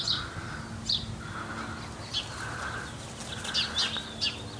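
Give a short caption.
Several small birds chirping and singing in the trees: many short, high chirps.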